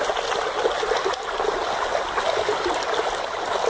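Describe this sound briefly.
Shallow stream trickling and rippling over stones, a steady, loud water sound.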